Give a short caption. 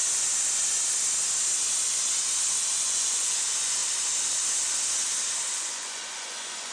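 Indian metre-gauge steam locomotive hissing steadily as steam escapes around its cylinders.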